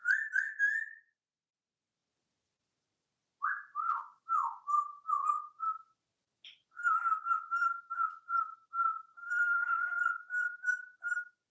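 African grey parrot whistling: three quick rising notes, then after a pause a run of short falling notes, and later a longer run of short even notes at about three a second.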